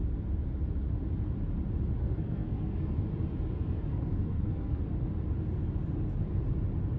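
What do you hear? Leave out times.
Car driving, heard from inside the cabin: a steady low rumble of engine and tyres on a wet road.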